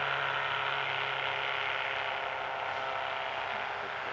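Distant hovercraft engine and propeller droning steadily at high power, easing slightly quieter toward the end. The craft is bogged in sticky, wet thawing snow and cannot get moving.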